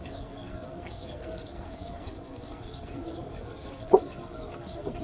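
Small birds chirping in many short high notes over a low steady background, with a single sharp knock about four seconds in.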